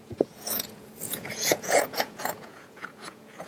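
Scissors cutting around a circle traced on a sheet of paper: faint, irregular crisp snips with some paper rustle.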